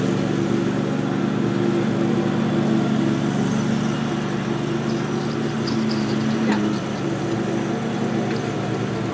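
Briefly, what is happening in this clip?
Riding lawn mower's engine running steadily as the mower travels across a field.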